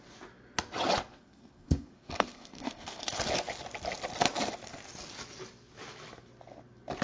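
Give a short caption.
Hands tearing open a cardboard trading-card mini box and handling the foil-wrapped card packs inside: irregular rustling, tearing and scraping, with a few sharp snaps and taps.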